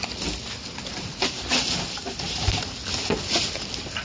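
Goats eating bamboo leaves: irregular crackling and rustling as the leafy stems are pulled and chewed, with a few sharper snaps scattered through.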